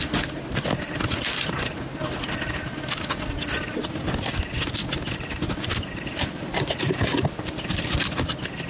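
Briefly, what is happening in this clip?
Insects chirping in a fast, steady high-pitched pulse.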